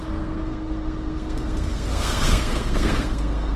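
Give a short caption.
Engine and road rumble heard from inside a moving bus. The engine note shifts up and down several times, and a few brief rushing sounds pass.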